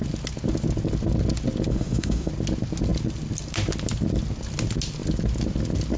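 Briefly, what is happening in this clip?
Wood fire burning in a fireplace: a steady low rumble of flames with frequent, irregular sharp crackles and pops from the burning logs.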